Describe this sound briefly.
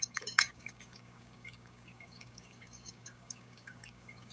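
Cat eating dry kibble from a glass plate: irregular crunching, with sharp clinks of kibble and teeth against the glass.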